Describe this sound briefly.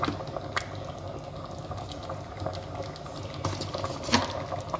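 A pot of egusi soup simmering and bubbling gently on the stove.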